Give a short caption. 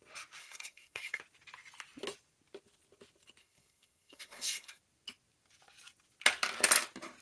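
Pens and a pen case handled on a tabletop: scattered light clicks and clinks as they are picked up and set down.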